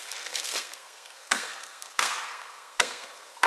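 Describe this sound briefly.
Wood being chopped with a bladed tool.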